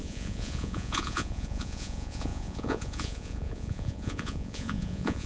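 Car engine idling, heard from inside the cabin, as a seatbelt is pulled across and buckled, with a couple of sharp clicks about a second in.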